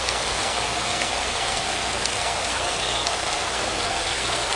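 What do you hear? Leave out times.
Steady rain falling, an even hiss with scattered faint drop ticks.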